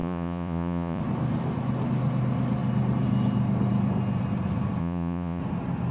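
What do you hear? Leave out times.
The DAF 9.2-litre horizontal six-cylinder turbodiesel of a Solaris Urbino 12 III city bus idling steadily with a diesel clatter at low revs.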